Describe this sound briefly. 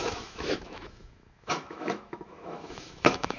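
Handling noise from the gas burner assembly's metal manifold being turned over in the hand close to the phone's microphone: irregular scrapes and light clicks with short pauses.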